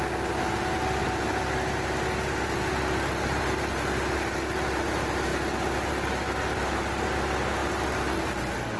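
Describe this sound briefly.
Sonalika 75 HP tractor engine running under load as it drives a 4-foot rotavator through the soil, heard from the driver's seat.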